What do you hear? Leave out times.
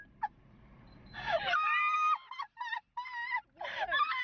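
Young women laughing hysterically.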